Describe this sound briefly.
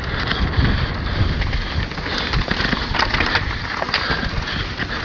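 Mountain bike descending a dirt trail at speed: wind buffeting the camera microphone as a steady low rumble, with tyres rolling over dirt and loose stones and scattered sharp clicks and rattles from the bike over the rocky ground.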